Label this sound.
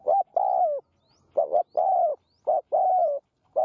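dove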